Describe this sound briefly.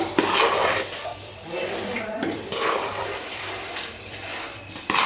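A metal spoon stirring soaked puffed rice in a metal bowl.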